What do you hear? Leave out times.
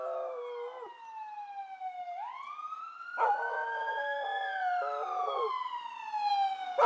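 Keeshond howling at a passing emergency-vehicle siren.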